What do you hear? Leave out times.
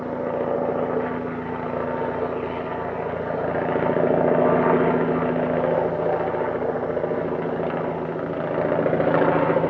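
Helicopter flying low overhead.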